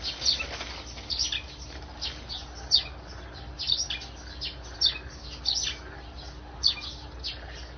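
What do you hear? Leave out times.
A small bird chirping over and over.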